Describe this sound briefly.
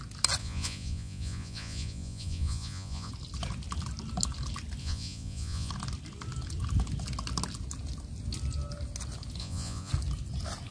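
A metal ladle scrapes and taps against a small wire-mesh strainer of fermented rice (cơm mẻ) held in a wok of water, pressing the mẻ through, in irregular clicks and scrapes over a steady low rumble.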